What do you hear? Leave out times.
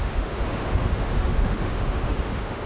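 Wind buffeting the microphone over breaking waves and the rumble of boats running through a rough ocean inlet.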